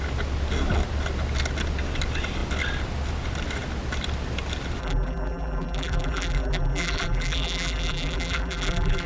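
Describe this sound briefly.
Spinning reel being cranked on a lure retrieve, giving light scattered clicks and ticks over a steady low rumble.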